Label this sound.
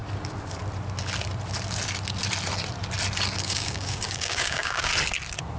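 onion skin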